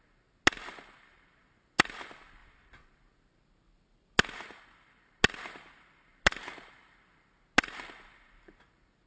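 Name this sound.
gunshot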